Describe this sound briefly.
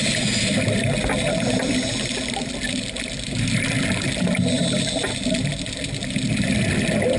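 Underwater noise picked up through a camera's housing.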